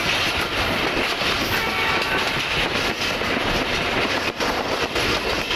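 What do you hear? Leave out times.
Moving Pakistan Railways Tezgam Express passenger train heard from an open coach window: a steady rumble of the running coaches with continual clickety-clack of wheels over the rails.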